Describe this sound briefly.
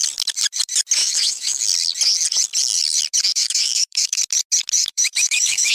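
Swiftlet calls: a dense, high-pitched chattering twitter broken by many brief gaps. This is a swiftlet lure call, played to draw passing swiftlets into a swiftlet nesting house.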